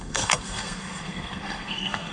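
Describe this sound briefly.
A fishing cast with a baitcasting reel: a swish as the rod swings.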